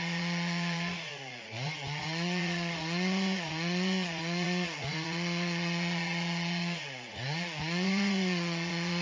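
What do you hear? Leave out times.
Stihl 038-clone two-stroke chainsaw running at high revs while splitting tough, dry timber lengthwise.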